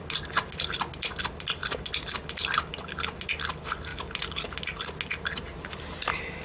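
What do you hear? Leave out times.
Close-miked chewing of mustard-leaf kimchi (gat kimchi).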